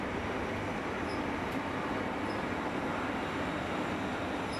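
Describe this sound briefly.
Great Western Railway Intercity Express Train moving slowly past.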